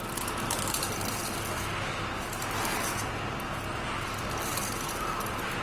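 Hands turning and handling a small glazed ceramic matcha whisk holder, giving light clicks and rubbing in a couple of short clusters over a steady background hum.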